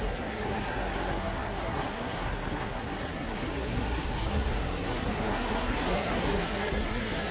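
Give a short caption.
Steady hiss of rain on a city street, with a low rumble underneath.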